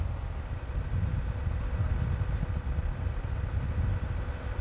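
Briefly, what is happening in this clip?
Tractor engine running steadily with a steady whine, while wind buffets the microphone in gusts.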